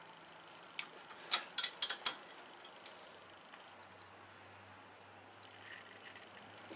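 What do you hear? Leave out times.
Scattered metallic clicks and clinks of wrenches being handled on a car's front strut and brake rotor.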